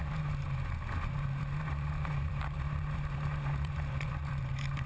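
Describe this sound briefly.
Polaris Ranger side-by-side UTV engine running under way.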